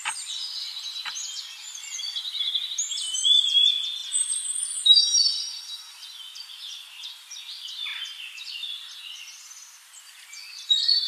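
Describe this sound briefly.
Frog chorus trilling steadily.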